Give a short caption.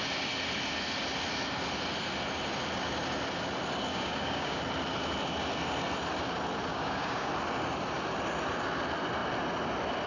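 English Electric Lightning's twin Rolls-Royce Avon turbojets running at taxi power as the jet rolls along the runway: loud, steady jet noise with a high whine held over it.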